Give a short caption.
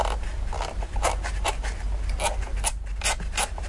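Metal scraping and clicking as the top ring of an Amal 275 pre-monobloc carburettor is worked onto its mixing chamber by hand.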